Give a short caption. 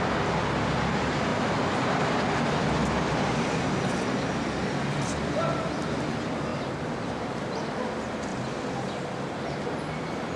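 Open-air city ambience on a paved square.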